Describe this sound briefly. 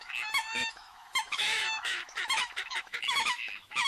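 A flock of waterbirds, coots and ducks such as mallards, calling at once: a dense, unbroken chorus of short overlapping calls, many sliding up or down in pitch.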